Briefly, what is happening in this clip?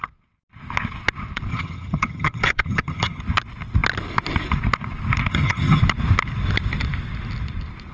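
Snowboard sliding and carving down packed snow, a rough scraping crowded with sharp knocks and rattles.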